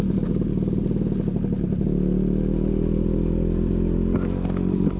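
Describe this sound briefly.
Vespa PX 150's two-stroke single-cylinder engine running through a DRC Victory Racing aftermarket exhaust while riding. The engine note rises and falls with the throttle, with a few brief dips as the throttle is eased off.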